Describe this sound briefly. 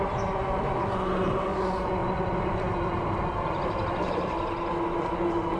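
Dirwin Pioneer 26x4 fat tire e-bike riding on concrete: a steady whirring hum of tyres and drive over a low rumble.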